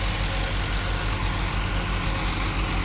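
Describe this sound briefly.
Large diesel engine idling steadily.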